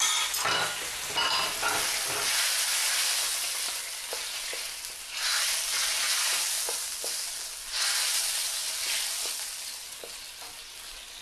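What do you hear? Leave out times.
Stock-based sauce sizzling in a wok as it heats toward the boil, stirred with a wooden spatula.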